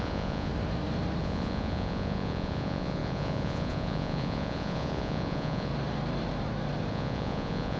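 Car moving slowly, heard from inside the cabin: a steady low engine hum and road noise.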